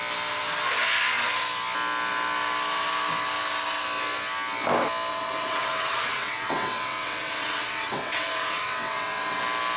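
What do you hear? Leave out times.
Electric hair clippers running with a steady buzz, getting louder and hissier at times as they cut through the hair on his head.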